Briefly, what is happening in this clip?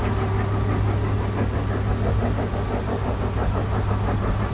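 Brienz Rothorn Bahn rack-railway train working uphill.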